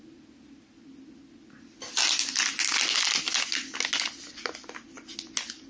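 A small sealed Stikeez toy packet crinkling as it is worked and torn open by hand: a dense run of sharp crackles starting about two seconds in.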